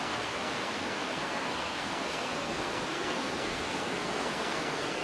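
Steady, unbroken roar of a waterfall's rushing water, with no change in level.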